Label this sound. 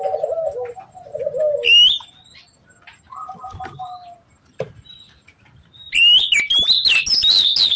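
magpie-robin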